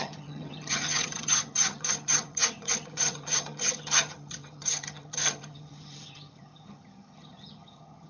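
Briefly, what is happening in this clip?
Socket ratchet clicking in several quick runs as it is swung back and forth, loosening the 10 mm carburetor mounting nuts on a Kohler CV15S engine, over a steady low hum.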